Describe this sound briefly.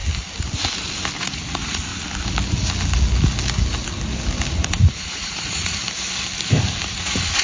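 Thin slices of meat sizzling on a wire grill over charcoal, a steady hiss full of small crackles and pops.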